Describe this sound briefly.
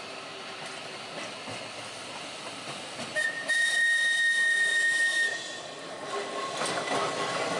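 Manx Electric Railway electric tram, a winter saloon car with a trailer, running along the track with wheel and motor noise.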